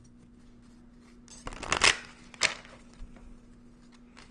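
Tarot cards being handled: a short rustle of shuffled cards about two seconds in, then a single card click, with a few light taps around them. A faint steady hum runs underneath.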